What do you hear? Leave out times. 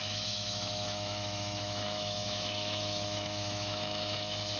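Backpack brush cutter's small petrol engine running steadily at cutting speed as the grass is trimmed.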